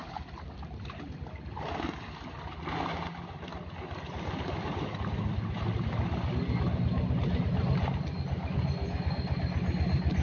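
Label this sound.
engine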